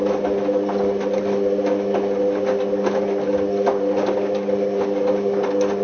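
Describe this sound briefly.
Hoover Optima OPH714D washing machine's motor turning the drum during the load-sensing stage of a cotton prewash. It gives a steady hum with light clicks and taps from the tumbling load.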